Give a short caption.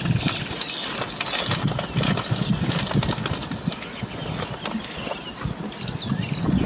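Outdoor bush sound of a zebra herd on the move: birds chirping throughout over scattered clicks and knocks.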